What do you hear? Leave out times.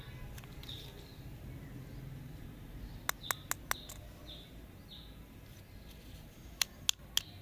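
Lollipop wrappers crinkling and crackling as they are unwrapped by hand, in several quick runs of sharp clicks. Under them run a low steady rumble and faint short high chirps, repeating.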